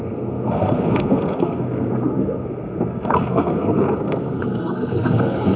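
Muffled underwater sound of a swimmer, with bubbles gurgling and popping as he breathes out and strokes, over a low steady hum.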